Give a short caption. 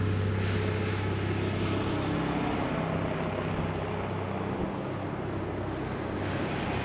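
Wind on the microphone briefly.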